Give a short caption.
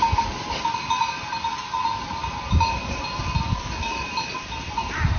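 Bells worn by a flock of goats and sheep, clinking and tinkling irregularly as the animals move about.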